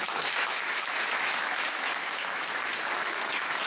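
Audience applauding steadily, a dense run of many hand claps.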